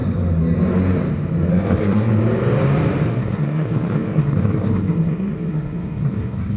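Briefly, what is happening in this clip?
Subaru Impreza rally car's flat-four engine revving hard as it approaches on the cobbles and sweeps past close by, its pitch rising and dipping as it changes gear.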